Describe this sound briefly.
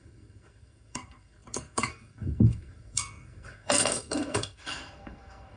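Irregular sharp metallic clicks and clinks of a hex key working the camshaft bearing cap screws on an aluminium motorcycle cylinder head.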